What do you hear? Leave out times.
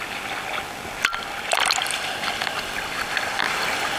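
Ocean surf splashing at the water's surface close to the microphone, with a sharp knock and separate splashes.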